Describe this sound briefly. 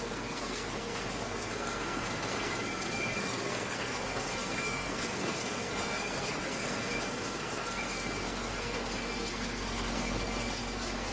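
A Kverneland 1700 potato harvester working behind a tractor: the tractor engine runs steadily while the harvester's webs and sorting table rattle continuously as they carry potatoes and haulm.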